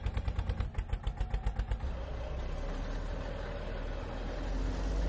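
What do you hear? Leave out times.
Diesel vehicle engine running with a fast, even chug.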